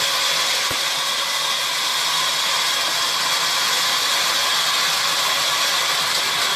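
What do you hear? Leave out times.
Sawmill band saw blade cutting lengthwise through a log: a steady, loud hiss of the blade in the wood, strongest in the high range.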